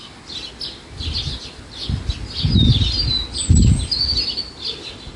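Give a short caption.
Small birds chirping in quick repeated notes.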